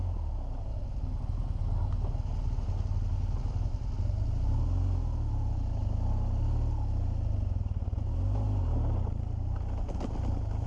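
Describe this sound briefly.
BMW R1200GS flat-twin boxer engine pulling the motorcycle up a rocky gravel track at low speed, with loose stones clattering under the tyres.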